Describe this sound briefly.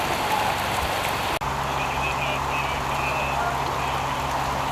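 Flood-swollen creek water rushing steadily along its channel.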